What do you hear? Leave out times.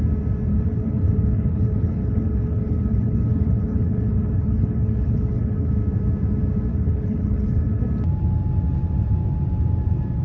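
Airbus A350 cabin noise in flight: a steady low roar of engines and airflow with several faint steady whining tones.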